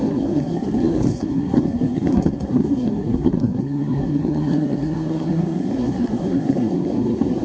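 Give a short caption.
Acura Integra Type R's 1.8-litre four-cylinder engine under hard track driving, heard from inside the cabin. Its pitch climbs and drops back several times with throttle and gear changes, over road noise.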